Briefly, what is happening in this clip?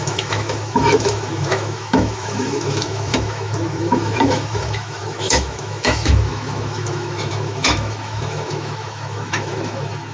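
Hot ghee sizzling in a nonstick frying pan while a wooden spatula scoops out roasted cashews, with scattered sharp clicks and scrapes of the spatula against the pan.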